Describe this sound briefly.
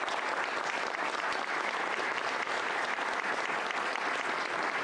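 Audience applauding.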